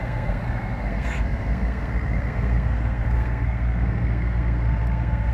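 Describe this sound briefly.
2012 Yanmar VIO57 mini-excavator's diesel engine running steadily while the hydraulic boom is raised.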